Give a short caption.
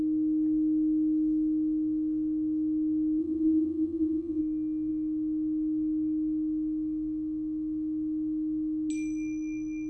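Two crystal singing bowls ringing together in pure, sustained tones, one lower and one higher.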